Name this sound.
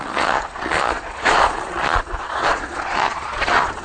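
footsteps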